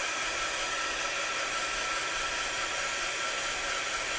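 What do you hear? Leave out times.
Handheld craft heat tool blowing hot air steadily, with a faint whine over the rush of air, drying wet paint on the paper.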